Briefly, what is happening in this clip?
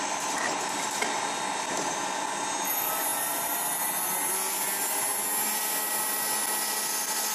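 CNC key-cutting machine running, its milling spindles whining steadily as they cut the teeth of keys.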